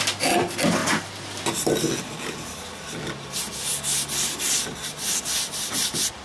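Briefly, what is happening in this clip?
Coping saw cutting a curve through a pine board.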